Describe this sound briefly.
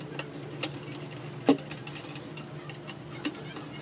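Screwdriver turning a small screw to fasten a spring-clip speaker terminal to an amplifier cabinet's back panel: scattered light clicks and ticks.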